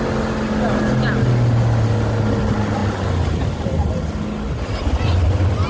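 Motorboat's outboard engine running steadily under way, its drone shifting slightly in pitch, over the rush of wind and churning wake water, with faint distant voices.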